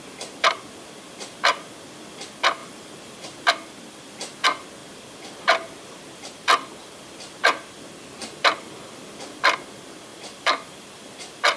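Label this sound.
clock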